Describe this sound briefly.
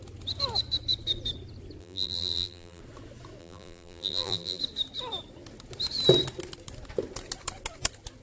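Birds calling.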